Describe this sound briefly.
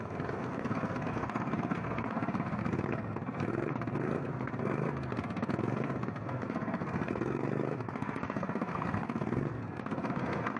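Racing lawn mower's small engine running hard through laps on a dirt track, heard close up from the driver's seat, with other racing mowers running alongside. Frequent sharp clicks and knocks throughout.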